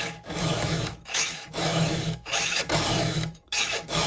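Round chainsaw file rasping across a saw chain's cutter teeth in repeated push strokes, about six in a row. The chain is getting its first sharpening.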